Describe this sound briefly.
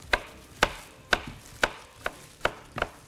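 Kitchen knife chopping carrots on a cutting board.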